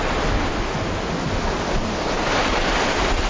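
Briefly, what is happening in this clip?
Ocean surf washing onto the beach.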